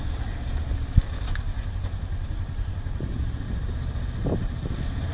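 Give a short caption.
Side-by-side utility vehicle's engine running steadily as the UTV drives along a dirt road.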